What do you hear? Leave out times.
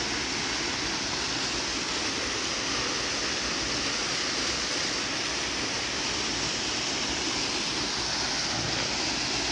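Small woodland waterfall pouring over a rock ledge into a shallow pool: a steady rush of falling water that swells slightly now and then.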